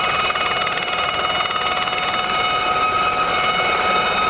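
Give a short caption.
Aérospatiale Gazelle helicopter hovering low: a steady high turbine whine made of several held tones over a fast, even rotor chop.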